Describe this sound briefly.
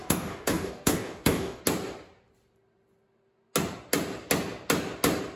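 Hammer blows on a sheet-steel patch panel, bending it into shape: two strikes.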